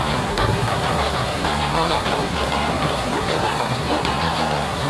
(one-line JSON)
{"title": "Washington Park, South Doctor Martin Luther King Junior Drive, Chicago, IL, USA - In Washington Park with Sequencer", "date": "2012-11-05 02:30:00", "description": "Recorded with in ear binaural microphones Washington park while using sequencer app for smart phone", "latitude": "41.79", "longitude": "-87.61", "altitude": "185", "timezone": "America/Chicago"}